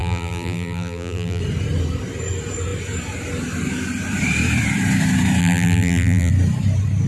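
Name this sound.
motorcade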